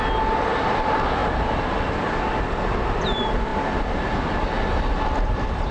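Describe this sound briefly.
Airbus A220's Pratt & Whitney PW1500G geared turbofans at takeoff power: a loud, steady, deep rumble.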